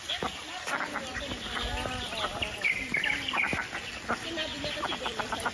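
Ducks calling in a series of short notes, with small birds chirping.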